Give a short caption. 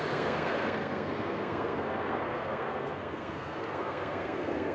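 Airbus A319's twin jet engines running at taxi power as the airliner rolls along the taxiway.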